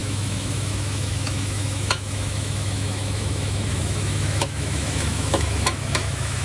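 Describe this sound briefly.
Pad thai frying on a large flat round pan: a steady sizzle, with metal spatulas scraping and clacking against the pan now and then as portions are turned.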